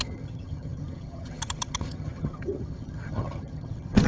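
Ratchet wrench clicking in short quick runs as a socket works the oil drain bolt loose on a motorcycle crankcase. A louder dull thump comes near the end.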